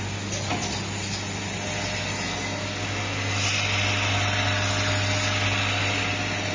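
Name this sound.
assembly machine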